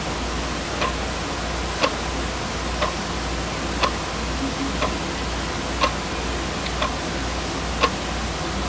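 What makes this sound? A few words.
clock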